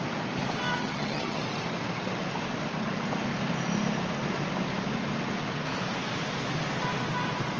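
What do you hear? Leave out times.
Heavy rush-hour road traffic: a steady wash of engine and tyre noise from many vehicles, with a few faint short beeps now and then.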